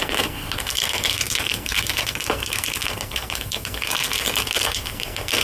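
Close-up crisp crackling and clicking of a macaron being bitten and chewed: the dry meringue shell cracking and crumbling in the mouth, in quick irregular clicks.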